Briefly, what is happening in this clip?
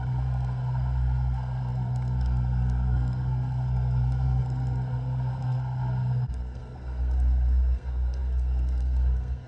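Underwater sound heard through a camera housing at depth: a steady low rumble with faint steady hums that shift a little now and then, and sparse faint clicks.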